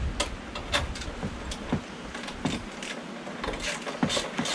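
Light, irregular metallic clicks of a wrench on the chain adjuster bolt at the rear axle of a Honda XR100R dirt bike, as the chain is tightened.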